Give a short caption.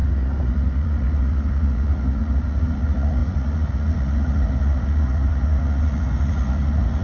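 Diesel locomotives of a CSX freight train running, a steady engine drone over a heavy low rumble.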